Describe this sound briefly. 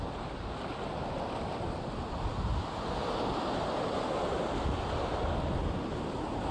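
Ocean surf breaking and washing through the shallows, a steady rush of water, with wind rumbling on the microphone.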